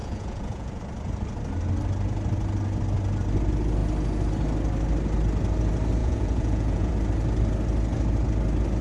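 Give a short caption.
Low steady hum of idling vehicle engines waiting at the closed crossing.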